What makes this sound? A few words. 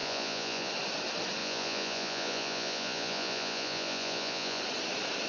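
waterfall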